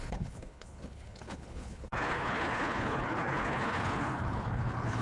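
Steady rush of road and engine noise from a moving car, with a low hum under it. It cuts in suddenly about two seconds in, after a quieter stretch with a few light clicks.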